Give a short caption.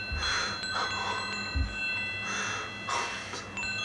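Chimes ringing softly.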